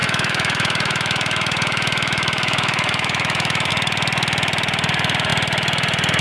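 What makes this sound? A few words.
boat engine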